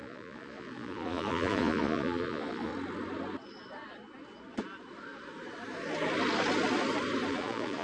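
An engine passes by twice, each time swelling up and fading. The first pass cuts off abruptly about three and a half seconds in.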